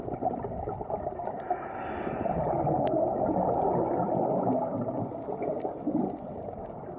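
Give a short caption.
Scuba diver breathing through a regulator underwater.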